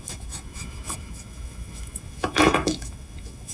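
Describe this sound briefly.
Oil pastel scratching on paper in short, faint strokes.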